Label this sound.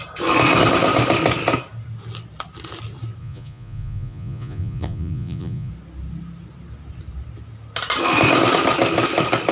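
sewing machine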